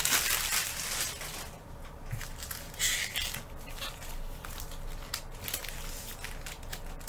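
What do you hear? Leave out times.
Trading-card pack wrappers crinkling as Panini Prizm basketball packs are handled and torn open.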